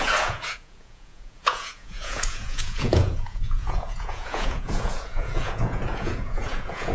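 Rustling and a few sharp light knocks over a loud, continuous low rumble that sets in about one and a half seconds in.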